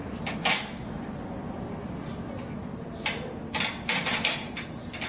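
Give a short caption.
Metal tubing and a hand tool being handled.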